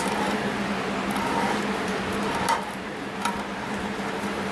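Hand threading die being turned on a 5/16 steel bolt to cut fine threads, a steady scraping with two sharp metal clicks about two and a half and three and a half seconds in.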